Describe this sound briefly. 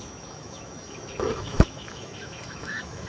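Steady high-pitched insect drone over irregular dull knocks of a wooden stick digging into soil, with a few short chirps.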